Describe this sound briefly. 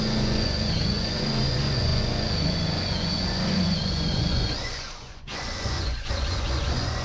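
Power drill running steadily under load, its pitch wavering a little as it bores a hole down through the floor for the tub's drain.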